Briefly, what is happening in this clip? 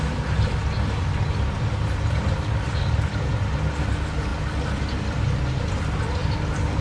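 Aquarium pump running with a steady low hum.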